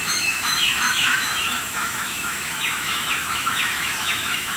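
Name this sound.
duck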